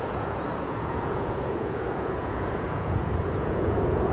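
Distant jet noise of a Boeing 747-8F freighter's four GEnx turbofans on final approach: a steady, low, even noise that grows louder about three seconds in as the aircraft nears.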